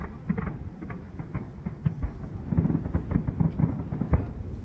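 Aerial fireworks going off in a rapid string of booms and crackling bangs, thickest in a dense volley past the halfway point, then thinning out near the end.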